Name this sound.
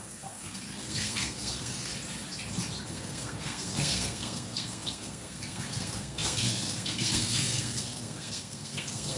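shower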